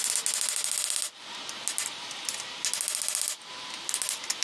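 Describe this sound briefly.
Hand ratchet clicking in about six short runs of rapid clicks, working loose the fitting that holds the air-con pipe to the condenser.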